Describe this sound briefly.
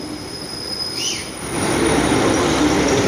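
A train running along a station platform: a steady rumble of wheels on the rails.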